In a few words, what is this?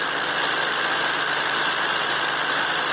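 drone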